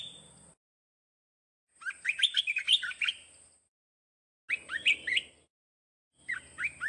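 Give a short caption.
Olive-winged bulbul singing.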